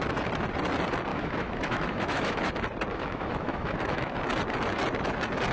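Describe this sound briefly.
Typhoon-force wind gusting hard and buffeting the microphone with loud rumbling blasts, over a steady roar of wind through trees.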